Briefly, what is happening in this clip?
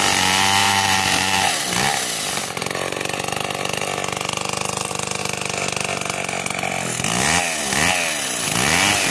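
Stihl two-stroke chainsaw with a 36-inch bar ripping coconut lumber lengthwise at full throttle.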